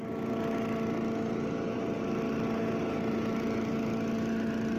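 Simplicity 5-25 leaf vacuum shredder's 5 hp 206cc Briggs & Stratton horizontal-shaft engine running steadily, a constant hum with clear held tones.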